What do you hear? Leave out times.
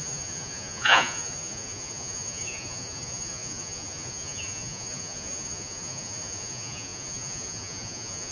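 Steady, high-pitched insect chorus, like crickets, holding constant throughout.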